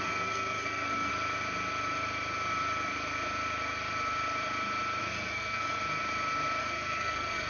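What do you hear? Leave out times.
Milling machine spindle running with an end mill cutting a carbon-fibre block: a steady whine made of several held tones.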